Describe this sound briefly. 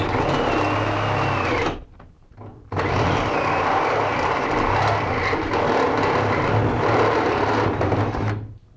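Cordless drill driving a half-inch step bit (Unibit) through the sheet-steel side of an electrical panel. The drill first runs with a steady whine.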